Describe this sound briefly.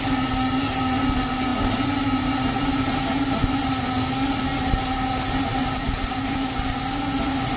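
Robotic arc welding of a water heater tank seam: a steady hiss and crackle from the welding arc over a constant hum.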